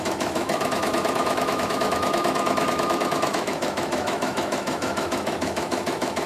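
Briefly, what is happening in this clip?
CNY E900 computerized embroidery machine stitching a design: a rapid, even clatter of needle strokes over the hum of its motors.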